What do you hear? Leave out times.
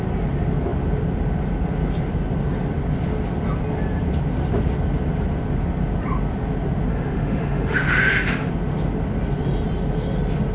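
Steady rumble of a passenger train running, heard from inside the carriage.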